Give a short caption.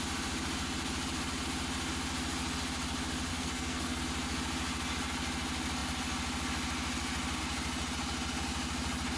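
Sawmill band saw running steadily while a small teak board is fed through and ripped lengthwise.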